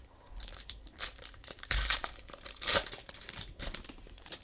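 Foil trading-card pack wrapper being torn open and crinkled, with cards handled, as a run of short scratchy rips and rustles; the loudest come about two and three seconds in.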